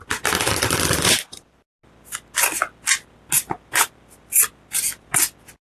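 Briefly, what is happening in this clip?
Short, dry rustles and clicks.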